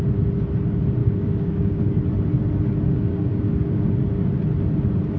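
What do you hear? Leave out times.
Airliner cabin noise in flight: a steady, even roar of the engines and airflow, with a constant low hum.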